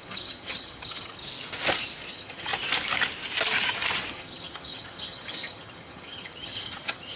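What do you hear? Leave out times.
A steady, high-pitched chorus of insects trilling without a break.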